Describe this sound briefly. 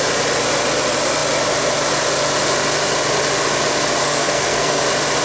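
Ruris Pro Power Jet 1900 pressure washer running, its 2500 W induction motor humming steadily under a loud hiss of water jetting from the floor brush's nozzles.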